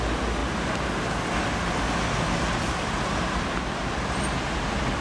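Steady road traffic noise from vehicles passing close by, engines and tyres with a low rumble underneath.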